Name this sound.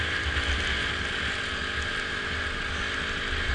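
motorcycle engine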